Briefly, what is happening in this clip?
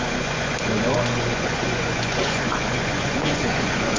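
Steady rain falling, with scattered drips and a steady low hum beneath it, and faint voices murmuring in the background.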